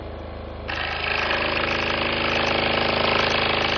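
Hawk G4 scroll saw running with a steady hum. About half a second in it grows louder and takes on a hiss as the blade starts cutting into a stack of four taped 1/8-inch Baltic birch plywood sheets.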